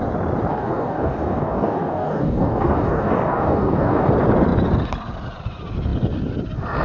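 Arrma Granite 4x4 Mega RC monster truck with a Castle Sidewinder 4 brushless motor running on concrete, its motor giving a faint whine over tyre and wind noise on the microphone. The noise drops away about five seconds in.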